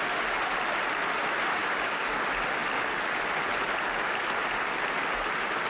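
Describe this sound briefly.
Theatre audience applauding steadily as the ballet number ends.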